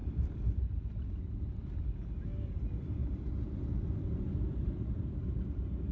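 Steady deep rumble heard inside the cabin of a Boeing 757-300 rolling along the runway on its landing run: tyres on the runway, the airframe and the engines together.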